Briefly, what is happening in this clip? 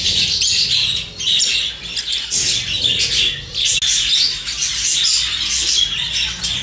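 Zebra finches chirping: a dense, unbroken stream of short high calls from several birds.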